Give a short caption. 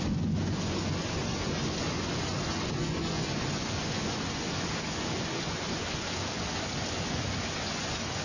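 Steady rain falling.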